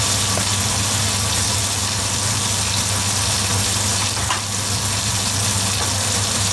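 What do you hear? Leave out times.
Bitter gourd and tomato sizzling in a steel cooking pot on the stove, over a steady low hum.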